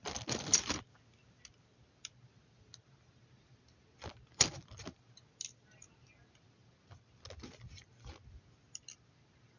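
Plastic Lego bricks handled and clicked together. A short burst of rattling clicks comes first, then a sharp cluster of clicks about four and a half seconds in, and scattered light clicks after that.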